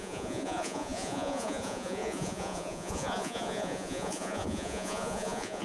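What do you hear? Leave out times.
Heavy cleaver chopping rohu fish on a wooden chopping block: repeated sharp knocks at uneven spacing, as the blade cuts through flesh and bone into the block.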